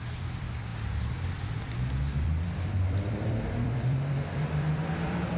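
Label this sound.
pressure washer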